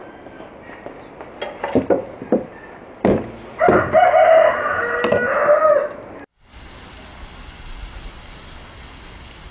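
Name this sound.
rooster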